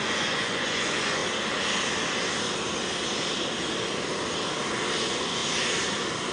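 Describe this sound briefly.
Boeing 737-700's CFM56-7B jet engines running steadily as the airliner rolls along the runway after landing, a continuous even rush of jet noise.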